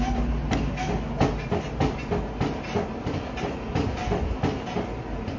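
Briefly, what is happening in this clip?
Coal forge fire burning hard under an air blast, with an iron bar heating in the coals.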